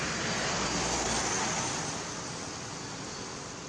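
Road traffic noise: a vehicle passing, swelling about a second in and then fading.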